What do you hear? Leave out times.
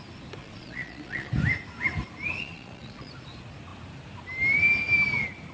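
Wild birds calling.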